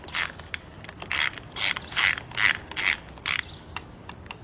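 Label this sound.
ratchet wrench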